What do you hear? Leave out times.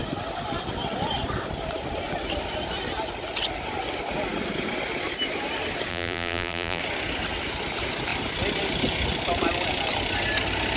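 Outdoor ambience of people's voices in the background with traffic.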